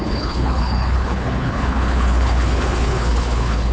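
Traffic noise on a street, as a motor vehicle drives past close by: a low engine rumble that grows louder about halfway through as it goes by. A thin high whine fades out about a second in.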